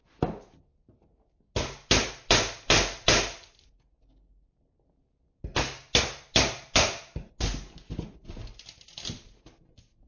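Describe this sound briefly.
Sharp knocks and bangs from an old basement window being struck and worked loose from its frame.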